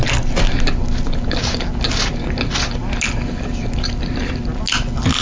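Mouth sounds of a person chewing and biting french fries: a run of short crunches and clicks, the loudest about four and a half seconds in.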